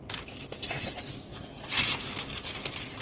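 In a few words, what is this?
paper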